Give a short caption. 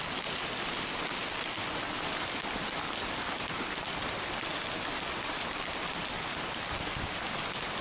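Mountain bike tyres rolling over a gravel road: a steady crunching hiss scattered with irregular small clicks of stones.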